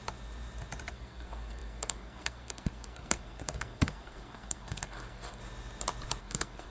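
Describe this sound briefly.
Typing on a computer keyboard: irregular clusters of keystroke clicks with short pauses between them.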